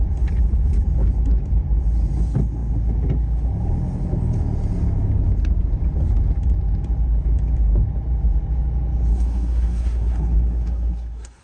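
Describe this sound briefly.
Car driving slowly along a gravel lane, heard from inside the cabin.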